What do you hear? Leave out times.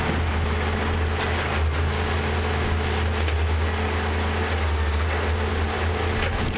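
Heavy diesel engine of a Prentice 210E knuckleboom log loader running steadily under load, with a few knocks and cracks of logs handled in its grapple.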